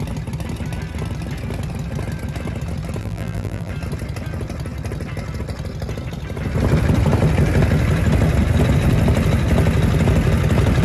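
Vintage Harley-Davidson V-twin chopper engine idling through open twin exhaust pipes, a loud, uneven low throb. It becomes louder and fuller about six and a half seconds in.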